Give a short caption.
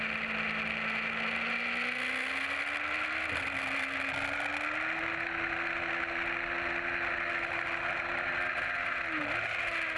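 Sport motorcycle engine heard onboard at track speed, its pitch falling as the bike slows for corners and rising as it drives out, several times over, with quick gear changes breaking the pitch. A steady rush of noise runs underneath.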